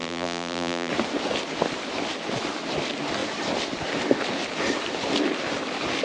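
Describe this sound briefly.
Mountain bike rolling along a dirt singletrack: a steady rolling hiss of tyres and moving air, with frequent small clicks and rattles from the bike and a few sharper knocks.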